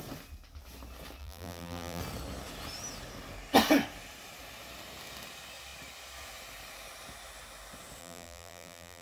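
Yellow vinyl inflatable bunny being handled and squeezed to deflate it: rustling vinyl and a faint squeak, then a short loud burst about three and a half seconds in. After the burst, a steady hiss of air escaping from the toy fades out near the end.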